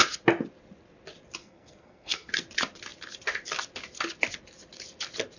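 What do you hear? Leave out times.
A deck of tarot cards shuffled by hand, the cards flicking and slapping against each other in quick, irregular bursts.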